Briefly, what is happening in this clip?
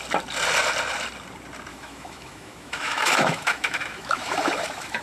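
Shovel digging gravel from a shallow creek bed: water splashing and sloshing in irregular bursts as loads are scooped.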